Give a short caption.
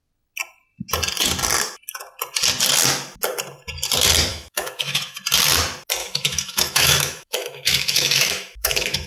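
Magnetic balls clicking and rattling against each other as they are pressed, shifted and snapped into place, in dense runs of sharp clicks.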